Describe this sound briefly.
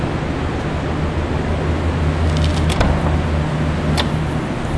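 Steady low mechanical hum throughout.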